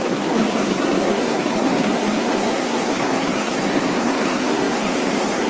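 Mountain stream rushing and splashing over boulders in a steady, loud roar of white water. It starts abruptly at a cut.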